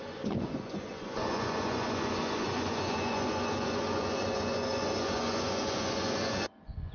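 Wood-Mizer band sawmill running, a steady machine drone with a fixed hum, after a few knocks and a sharp knock about half a second in. The drone cuts off abruptly shortly before the end.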